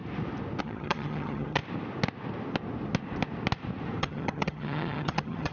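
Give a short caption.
Fireworks going off in a dense barrage.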